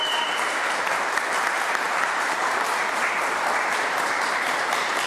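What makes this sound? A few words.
crowd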